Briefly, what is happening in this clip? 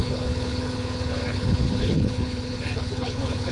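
Forklift engine running steadily while it holds a car up on its forks.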